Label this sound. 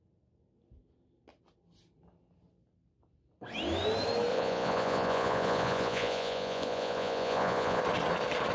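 vacuum cleaner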